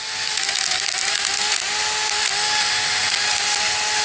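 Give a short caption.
Small electric motor of a homemade miniature lawn mower running with a steady high whine.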